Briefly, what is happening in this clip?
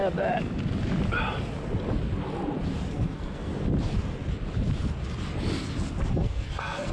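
Wind buffeting the microphone, with scattered knocks from handling fishing tackle at a truck tailgate.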